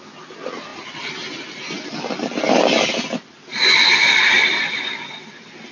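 A woman's deep, audible yoga breathing: a long breath that swells about one and a half seconds in, a brief pause, then a second long, steadier breath with a faint whistling tone.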